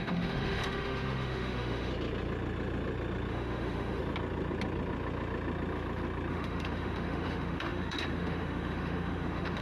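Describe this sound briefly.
Volkswagen Passat B5.5's 1.9 TDI four-cylinder turbodiesel being started.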